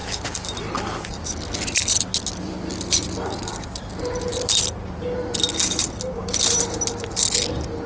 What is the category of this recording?
Sound effects > Other mechanisms, engines, machines